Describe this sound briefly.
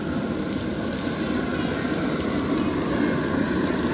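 Ocean perch fillets searing on the hot grate of a REC TEC Bullseye pellet grill running wide open at about 600 degrees: a steady sizzling hiss over the low rush of the grill's fire.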